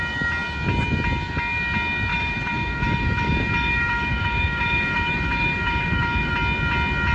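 Railroad crossing bell ringing in a steady, even pulse while the crossing signals are active, over the low rumble of a freight train's hopper cars rolling away.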